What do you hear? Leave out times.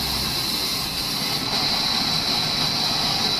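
Large vertical band saw running and ripping lengthwise through a log: a loud, steady hiss, strongest high up.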